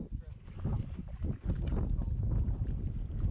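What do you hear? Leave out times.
Wind buffeting the camera microphone.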